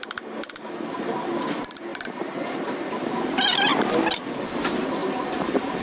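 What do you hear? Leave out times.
Metal knocks and clicks as the cylinder block of a 110cc motorcycle engine is rocked and tapped loose from the crankcase with a wooden-handled hammer.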